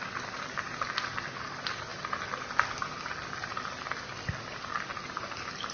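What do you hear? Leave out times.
Potato smileys deep-frying in hot oil in a wok: a faint, steady sizzle with scattered sharp pops and crackles.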